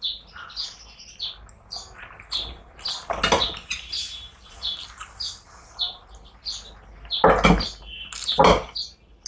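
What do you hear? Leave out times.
Eating by hand from steel plates.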